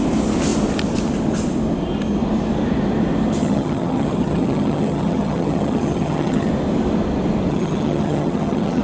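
Steady low rumble of a not-in-service MTR train running through the underground station, with a few sharp metallic clicks during the first two seconds.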